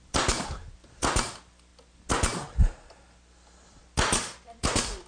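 Grex 1850GB 18-gauge pneumatic brad nailer firing brads into a plywood cart frame: about seven sharp shots, roughly one a second, each with a quick burst of exhaust air.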